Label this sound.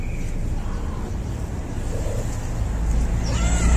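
cat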